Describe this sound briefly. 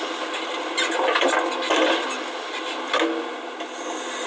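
JCB 3DX backhoe loader's diesel engine running steadily as the backhoe bucket digs through loose soil, with irregular knocks and scrapes from the bucket and arm.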